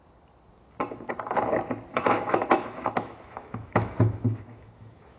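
A rapid clatter of light knocks and taps, like small parts being handled. It starts about a second in, is busiest in the middle and thins out near the end.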